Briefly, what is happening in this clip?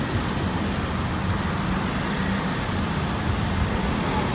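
Steady low rumble of road traffic at a busy level crossing, with no train passing and no alarm tone heard.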